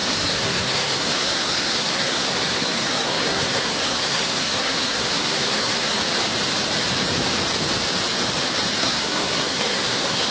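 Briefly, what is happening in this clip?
Waterfall in heavy flood: a loud, steady, unbroken rush of water with a strong hiss on top.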